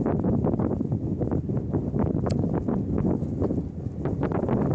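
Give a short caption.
Wind buffeting the microphone outdoors: a low, gusty rumble that rises and falls, with brief dips, scattered with short crackles.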